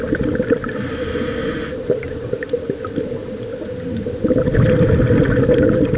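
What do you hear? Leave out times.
Scuba diver breathing through a regulator, heard underwater: four slow breath cycles, each a loud rush of exhaled bubbles ending in a short high hiss, with a steady low underwater drone between breaths.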